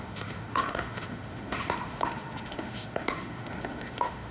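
Pickleball rally: paddles striking the hollow plastic ball in a quick, irregular run of sharp pops, several in close pairs.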